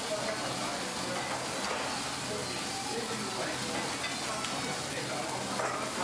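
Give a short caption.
Noodles, squid and cabbage sizzling on a hot flat iron griddle while two metal spatulas toss and scrape them: the fried-noodle layer of a Hiroshima-style okonomiyaki being cooked.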